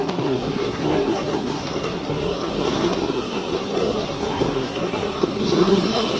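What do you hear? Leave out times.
Trail motorcycle engine running steadily under way.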